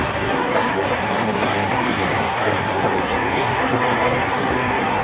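Passenger train running at speed: a loud, steady rush of wheel and rail noise, heard from beside an open carriage window.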